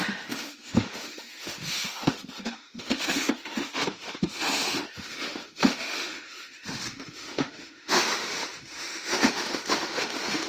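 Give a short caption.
A cardboard shipping box being handled and opened: continuous irregular rustling, scraping and crinkling of cardboard and packing, with scattered small knocks.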